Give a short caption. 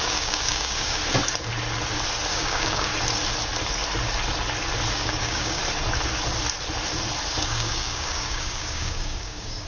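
Potato puri deep-frying in hot oil in a wok.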